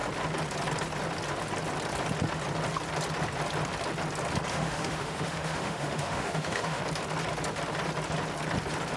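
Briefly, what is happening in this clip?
Steady rain, with rainwater trickling and dripping down a metal rain chain as a dense patter of small drops. A faint steady low hum sits underneath.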